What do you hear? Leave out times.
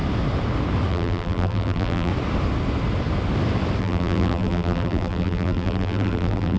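Steady wind buffeting the microphone of an action camera moving along a road.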